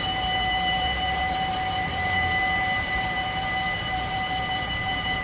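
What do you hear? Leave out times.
Belgian level-crossing warning bell ringing steadily with a metallic, many-toned ring while the barriers lower.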